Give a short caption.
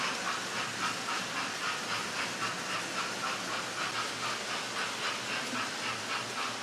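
Model railway trains running around a layout: a steady whirr and hiss of running locomotives with regular clicking of wheels over the rail joints.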